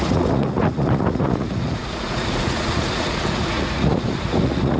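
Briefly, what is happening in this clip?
Mercedes-Benz 4031 dump truck's diesel engine idling steadily.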